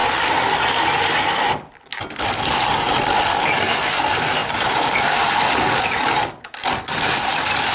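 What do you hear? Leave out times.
Hand-cranked rotary drum grater grinding hazelnuts: a steady rasping grind in long runs while the handle turns.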